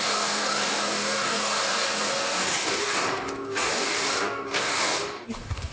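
Cordless reciprocating saw cutting through a metal radiator pipe, the motor running steadily with the blade rasping on the metal; it eases off briefly twice and stops about five and a half seconds in, followed by a few low knocks. The blade is wearing out from cutting the dry pipe.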